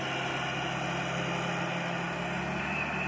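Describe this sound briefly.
Tata 200 excavator's diesel engine running steadily while it digs and loads a tipper truck.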